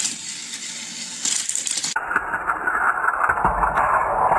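Battery-powered plastic toy trains whirring along plastic track, then clattering and knocking as they derail and tumble off it, with a few knocks about three and a half to four seconds in.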